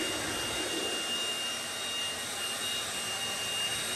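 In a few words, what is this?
leaf blower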